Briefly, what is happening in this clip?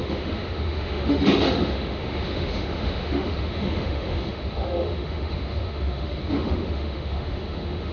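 Electric commuter train running along the line, heard from inside the front car.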